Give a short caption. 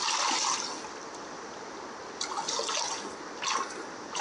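River water sloshing and splashing in irregular bursts as a person wades through it.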